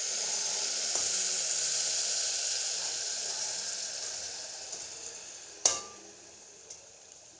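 Water poured into a hot pressure cooker of rice fried in oil, sizzling and hissing loudly, then slowly dying down as the pan cools. A single sharp metal clink about five and a half seconds in.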